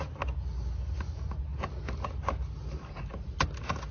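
Scattered small clicks and rattles of a plastic plug and coiled cable being handled and pushed into the socket of an anchor windlass, over a steady low rumble.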